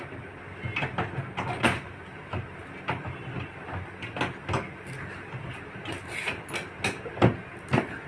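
Plastic top cover of a semi-automatic washing machine being handled and fitted into place: irregular clicks and knocks of plastic against the cabinet, over a steady low background noise.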